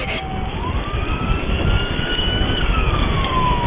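Police car siren wailing in one slow rise and fall over a steady rumble of road and engine noise, heard from inside the pursuing cruiser.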